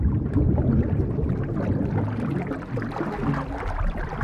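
Low, rumbling underwater ambience with bubbling water noise.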